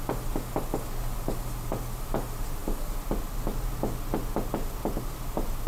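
Dry-erase marker writing on a whiteboard: an uneven run of short, light taps and strokes, about four a second, as the letters are written.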